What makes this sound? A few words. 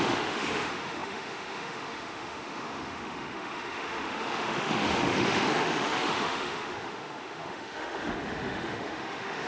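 sea waves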